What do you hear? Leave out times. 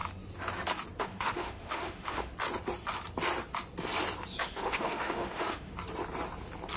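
Gloved hands squeezing and crumbling dry, gritty soil with small pebbles.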